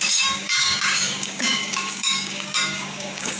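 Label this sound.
sizzling oil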